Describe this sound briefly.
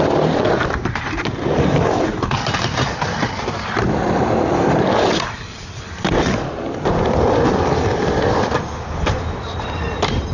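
Skateboard wheels rolling on concrete and wooden ramps, with sharp clacks of the board popping and landing and the trucks grinding along metal rails and coping.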